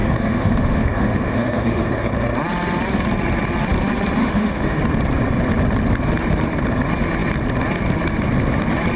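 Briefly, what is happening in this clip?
Radio-controlled off-road buggy heard from a camera mounted on it: its motor running hard under a loud, rough rattle of chassis and tyres over the dirt track.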